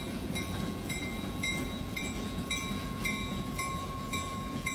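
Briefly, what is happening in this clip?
GP11 diesel locomotive and a string of loaded cane cars rolling past close by, with a steady rumble and wheel clatter on the rails.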